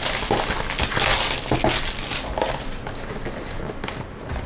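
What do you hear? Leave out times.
Plastic shrink wrap crinkling as it is crumpled and pulled off a trading-card box.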